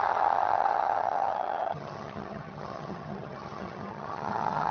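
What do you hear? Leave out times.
Large stadium crowd of football fans cheering in a continuous roar.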